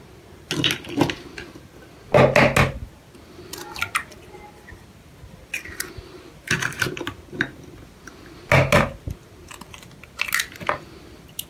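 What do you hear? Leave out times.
Eggs being cracked one after another into a plastic mixing bowl.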